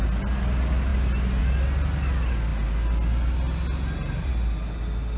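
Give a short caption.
Electric trams on street track.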